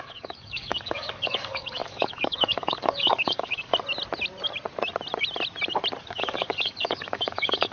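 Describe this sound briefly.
A group of chicks peeping without pause, many short high chirps overlapping, with quick pecking taps on a plastic basin as they eat scattered feed.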